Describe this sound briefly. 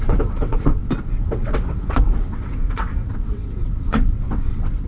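Trading cards being flipped through one at a time from a hand-held stack, each card giving a short sharp click or snap.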